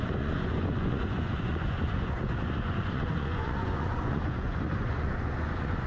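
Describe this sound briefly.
Steady rush of wind and tyre rumble from a Kugoo G-Booster electric scooter riding on an asphalt road, picked up by a camera mounted low beside the knobbly-tyred wheel.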